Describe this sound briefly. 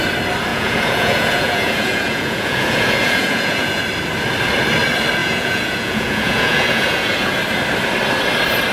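EP20 electric locomotive and its double-deck passenger coaches passing close at speed.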